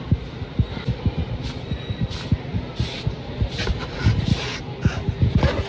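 Irregular low thumps and bumps several times a second, with soft rustling: handling noise from a handheld camera carried at a walk.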